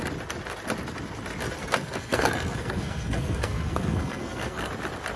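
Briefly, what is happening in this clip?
Wind rushing over a phone's microphone on a moving vehicle, with a low rumble and scattered crackles and knocks as it bumps along an unpaved dirt road.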